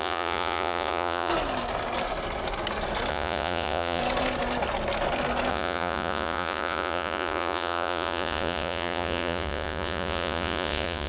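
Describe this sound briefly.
The electric motor and gearbox of a 1/10-scale Boom Racing BRX02 RC crawler whining as it drives through mud and water.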